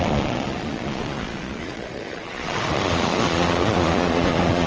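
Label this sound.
ocean surf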